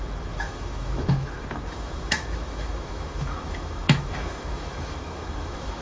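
A man drinking from an insulated bottle: a few soft swallows and small sharp clicks, with two louder knocks about two and four seconds in, over a low steady hum.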